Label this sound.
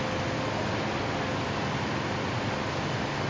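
fire engine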